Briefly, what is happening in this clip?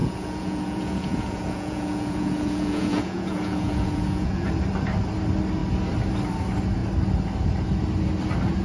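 A rollback tow truck loading a pickup up its tilted bed. An engine runs steadily under a constant whine.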